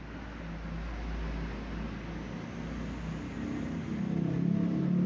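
Motor vehicle engine running under a steady haze of traffic noise, growing louder about three seconds in.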